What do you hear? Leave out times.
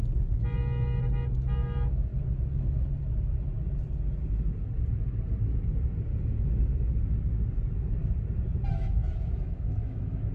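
Steady low road and engine rumble heard from inside a moving car's cabin.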